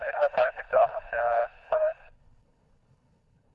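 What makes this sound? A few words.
radio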